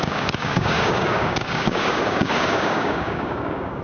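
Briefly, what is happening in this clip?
Consumer firework cakes going off in two long volleys of rapid bangs and crackling.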